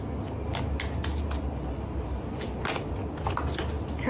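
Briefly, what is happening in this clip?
A deck of oracle cards being shuffled by hand: a loose run of short, crisp flicks and taps as the cards slide and knock together.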